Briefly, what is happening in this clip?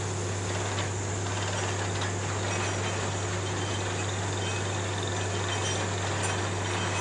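Truck-mounted borewell drilling rig running steadily while drilling: a constant low engine-and-compressor drone with a steady high whine, over the hiss and splatter of mud and water being blasted out of the bore.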